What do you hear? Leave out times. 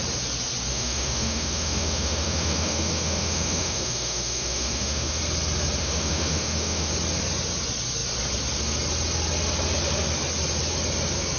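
Truck-mounted water well drilling rig (DTH cum rotary) running at work: a steady low engine drone with a constant hiss on top.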